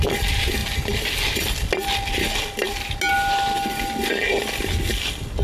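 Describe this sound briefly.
A perforated steel ladle scraping and clinking against a wide metal pan as whole spices (coriander seeds, peppercorns, cumin and dried red chillies) are stirred while dry-roasting, the seeds rattling across the metal.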